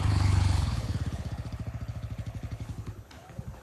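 A Bajaj Pulsar N160 motorcycle's single-cylinder engine running close by, loudest in the first second, then fading as the bike moves away, its rapid beat dying out about three seconds in.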